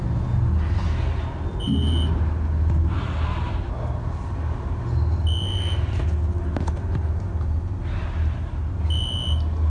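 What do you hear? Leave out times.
Elevator car descending: a steady low hum of the moving car.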